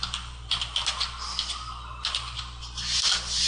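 Typing on a computer keyboard: several short runs of key clicks, with one louder keystroke about three seconds in.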